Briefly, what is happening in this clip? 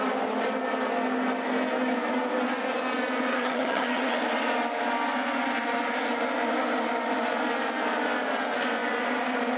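A field of IndyCars with Honda V8 engines running laps on an oval: a continuous loud engine drone with overlapping rising and falling pitches as cars go past.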